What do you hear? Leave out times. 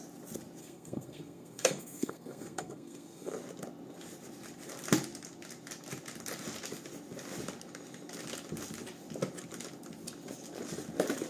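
A computer power supply's cardboard box being handled and opened, its packaging rustling and crinkling, with scattered knocks and taps of the box against the table.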